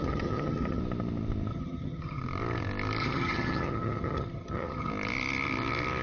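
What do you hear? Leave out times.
Pit bike engine revving hard on board during a race, its pitch rising and falling again and again as the rider works the throttle and shifts gears.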